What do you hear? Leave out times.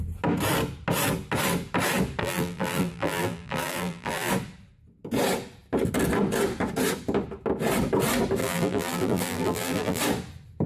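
Hand cabinet scraper scraping back and forth along the edges of fiberglass tape set in partly cured (green-state) epoxy on plywood, knocking off the hard edge of the tape.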